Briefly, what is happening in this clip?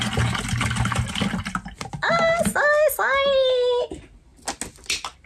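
Water being poured from a small plastic water bottle into a large plastic gallon water jug, in two long pours. The pours are separated by quiet stretches with a few clicks of plastic bottle handling.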